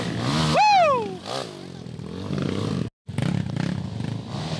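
Dirt bike engine running and revving as the bike climbs a dirt slope. About a second in a loud high shout rises and then falls in pitch over the engine, and just after three seconds the sound cuts out for a moment.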